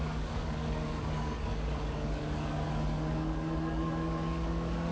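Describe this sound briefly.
Lancia Delta HF Integrale's turbocharged four-cylinder engine heard from inside the cockpit under hard acceleration.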